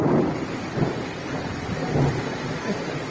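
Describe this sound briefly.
A peal of thunder rumbling.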